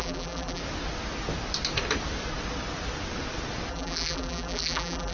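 Computer mouse clicking a few times, several clicks in quick pairs, while line points are placed in a CAD sketch. There is faint room tone between the clicks.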